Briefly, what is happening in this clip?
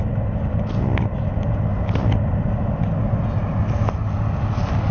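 Combine harvester's diesel engine and threshing machinery running steadily as it cuts wheat: a constant low drone, with a few faint clicks on top.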